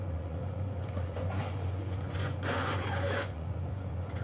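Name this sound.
metal scraping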